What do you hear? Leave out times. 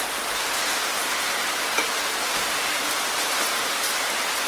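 Steady rain falling, a dense even hiss with scattered sharper ticks of single drops.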